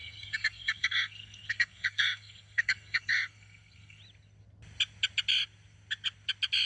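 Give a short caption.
Red-legged partridge calling: fast runs of short repeated notes in several bouts, with short pauses between them.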